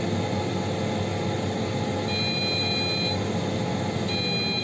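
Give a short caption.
Philips HD9260 XL airfryer running with a steady fan whir.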